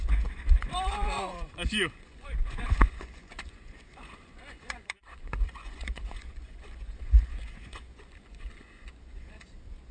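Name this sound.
wind noise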